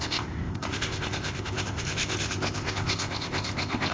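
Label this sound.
lottery ticket scratching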